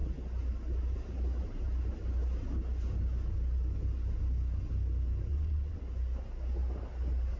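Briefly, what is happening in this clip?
Low, steady engine rumble of a sightseeing cruise boat under way, with wind buffeting the microphone in unsteady gusts.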